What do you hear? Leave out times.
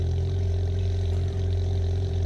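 Honda City's four-cylinder engine running at a steady speed through an aftermarket muffler and quad exhaust tips, a deep, even exhaust drone with no revving.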